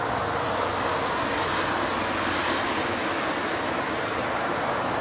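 Steady rumble of distant motor traffic, a dull even noise with no bird calls standing out of it.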